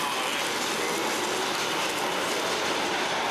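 Model train running on its layout track, a steady rolling rumble of wheels on rail as the locomotive and cars pass close by.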